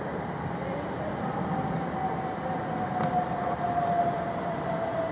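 c2c Class 357 Electrostar electric train at the station, with a steady rumble and a faint whine that falls slightly in pitch over a few seconds.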